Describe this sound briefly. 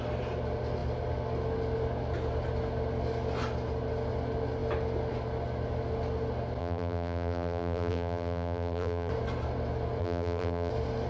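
A steady mechanical hum, with a few short light scrapes and taps from a trowel spreading thinset mortar on a shower floor.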